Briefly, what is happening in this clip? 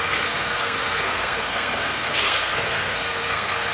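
Sawmill carriage-saw machinery running: a steady, even mechanical hiss and hum from the log carriage and the running saw.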